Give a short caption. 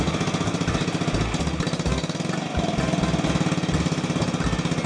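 Yamaha Majesty 125 FI scooter's single-cylinder four-stroke engine running steadily at low speed through a polished aluminium aftermarket muffler, a fast low thumping from the exhaust under a steady rush.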